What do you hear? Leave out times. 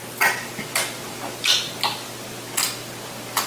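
Close-up wet chewing and mouth smacks from someone eating a Coke-soaked flour tortilla: irregular clicks and squelches.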